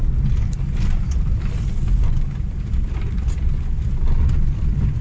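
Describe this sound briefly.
Car driving on an unpaved dirt road, heard from inside the cabin: a steady low rumble of engine and tyres.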